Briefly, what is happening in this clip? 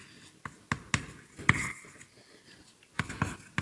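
Writing on a board: a series of short taps and scratchy strokes, about ten in all, with quiet gaps between them.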